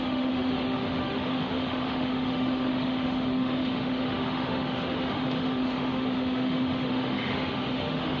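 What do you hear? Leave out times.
Passenger train coaches rolling past along the platform as the train pulls out: a steady rumble with a constant low hum throughout.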